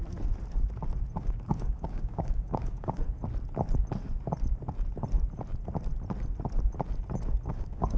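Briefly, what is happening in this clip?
Hoofbeats of a ridden horse on a sandy dirt trail, in a quick, steady rhythm.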